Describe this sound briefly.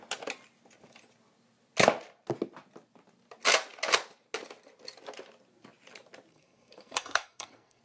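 Nerf blaster being handled and fired.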